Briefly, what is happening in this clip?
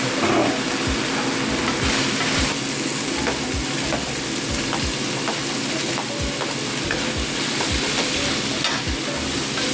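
Diced meat sizzling in a hot nonstick wok while a wooden spatula stirs and scrapes through it, with a few sharper knocks of the spatula against the pan.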